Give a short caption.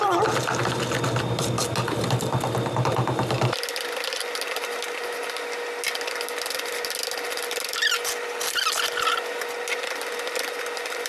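Wire whisk stirring thick banana bread batter in a mixing bowl: faint, irregular scraping and clicking as flour is worked in.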